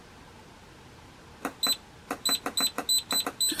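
The FNIRSI HS-02A soldering iron's button beeper giving a quick run of about a dozen short, high beeps, several a second, starting about one and a half seconds in. Each beep confirms a press of the minus button as the sleep timeout is stepped down.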